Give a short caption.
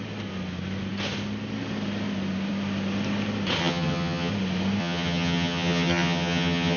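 JCB 414S loading shovel's diesel engine working as it pushes and climbs the silage clamp, its pitch rising and dipping with the load.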